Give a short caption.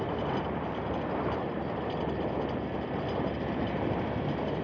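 Motorcycle riding along a road, heard from the rider's seat: the engine runs steadily under a dense rush of wind and road noise on the microphone.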